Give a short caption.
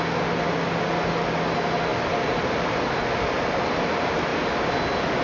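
Steady machinery drone.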